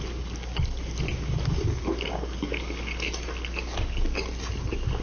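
Close-miked chewing of breaded parmigiana with melted cheese, with many small wet mouth clicks scattered throughout.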